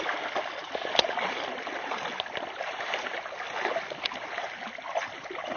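Canoe paddle blade sculling back and forth in a continuous figure-eight beside the hull, a steady swishing and gurgling of churned water, with a few sharp clicks, the loudest about a second in.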